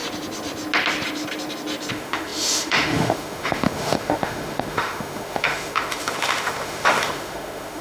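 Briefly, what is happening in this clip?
Chalk writing on a chalkboard: scratchy strokes and sharp taps of the chalk on the board, coming in irregular bunches.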